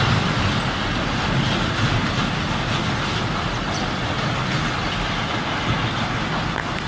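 Passenger train running away over a steel girder railway bridge, its low rumble slowly fading as it recedes.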